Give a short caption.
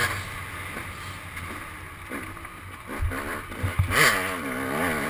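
Dirt bike engine racing along a rough woods trail.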